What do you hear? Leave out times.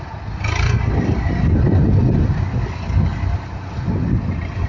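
Swaraj 744 tractor's three-cylinder diesel engine labouring as it hauls a heavily loaded sugarcane trailer over rough ground.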